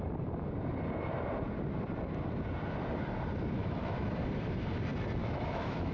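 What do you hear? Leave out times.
Jet engines of a Boeing 737 airliner heard during its takeoff run: a loud, steady rumble with whining tones.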